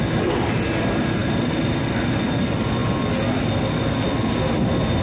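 Milltronics CNC lathe running with its spindle turning at 150 RPM, a steady machine hum with a thin high whine over it. A short hiss comes about half a second in, and a sharp tick a little after three seconds.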